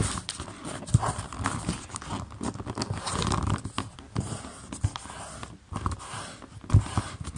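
A5 copy paper being folded by hand on a tabletop: irregular rustling and crinkling as a flap is folded up and pressed flat, with small clicks and taps.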